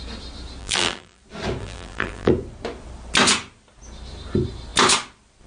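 Pneumatic nail gun firing nails into pine boards: three loud sharp shots about a second, three and four and a half seconds in, with lighter clicks in between as the tool is repositioned.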